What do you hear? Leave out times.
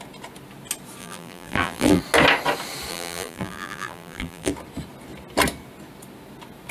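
Metal tweezers and fingers working inside an old folding camera's metal body, making irregular small clicks, taps and clinks.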